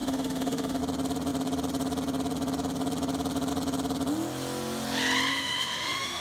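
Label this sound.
car engine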